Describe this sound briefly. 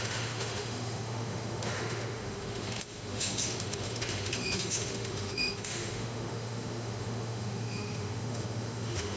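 Ice cream vending machine humming steadily, with two bouts of small metallic clinking and plastic clattering as it is paid and the ice cream is taken out through the flap door of its collection tray.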